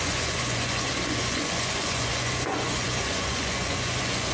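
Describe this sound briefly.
Cubed beef with onion and garlic frying in oil in a stainless steel pot, a low sizzle over a steady low hum.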